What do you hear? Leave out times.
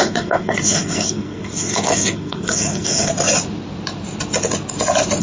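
A makeup brush scraping and digging pressed eyeshadow out of palette pans.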